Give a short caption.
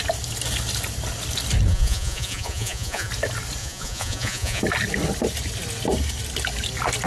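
Water from an open garden hose splashing and trickling over bones and wet wooden steps as they are rinsed.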